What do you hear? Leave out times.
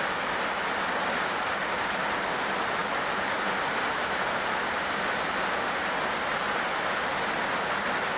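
Heavy rain falling steadily on a road surface: an even, unbroken hiss with no thunder.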